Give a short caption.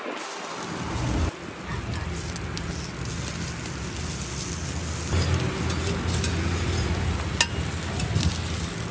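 Egg, ham and bacon sizzling on a hot flat-top griddle, with clicks and scrapes of a metal spatula on the plate. A steady low hum runs underneath.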